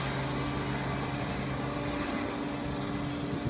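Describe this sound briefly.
An Airbus A319 being pushed back by a tow tractor: a steady mechanical drone made of several even hums and a higher whine.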